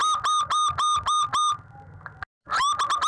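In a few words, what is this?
zebra dove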